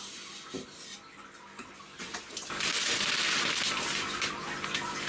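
A deba knife blade wiped with newspaper: a loud papery rasp about two and a half seconds in, lasting about a second, then fainter rubbing.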